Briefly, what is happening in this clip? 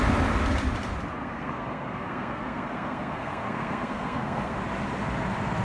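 Sapporo Namboku Line rubber-tyred subway train running.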